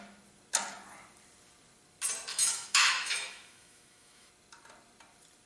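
Screwdriver working a terminal screw on a three-phase magnetic starter: a few light metallic clicks, then a louder cluster of three scraping clicks about two and a half seconds in, and faint ticks later as the screw is snugged down on the wire.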